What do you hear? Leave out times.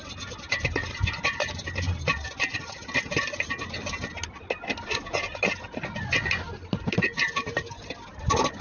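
Pliers clicking and scraping against the plastic centre hub of a stainless-steel spin mop basket, with scattered sharp knocks of metal on metal.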